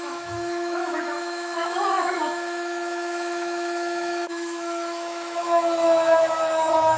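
Handheld orbital sander running with a steady whine, sanding a car hood to prepare it for paint.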